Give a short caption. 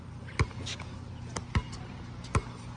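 Basketball dribbled on a concrete court.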